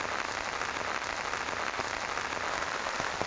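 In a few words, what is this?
rain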